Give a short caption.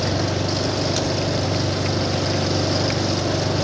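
Small lawn-mower engine running steadily under load.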